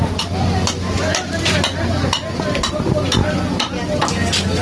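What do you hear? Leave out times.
Palm leaves rustling and crackling as they are folded and woven by hand.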